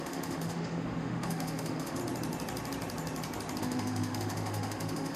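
Computer mouse button clicked rapidly and repeatedly, several faint clicks a second, with a short pause about half a second in. The clicks are on the Grow Font button, each one enlarging the text. A low steady hum runs underneath.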